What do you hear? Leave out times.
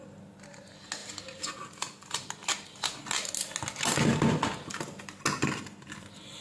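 Small clicks, taps and scrapes of plastic headphone parts and a small circuit board being handled, with a precision screwdriver working on tiny screws.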